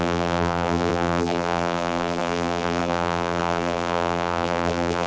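Fast-flowing river water rushing over rocky rapids, a steady rushing noise.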